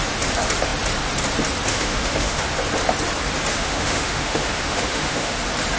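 Heavy rain falling steadily: a dense, even hiss of rain on surfaces, with scattered individual drop splashes.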